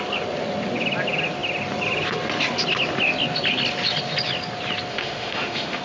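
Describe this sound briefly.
Birds chirping steadily.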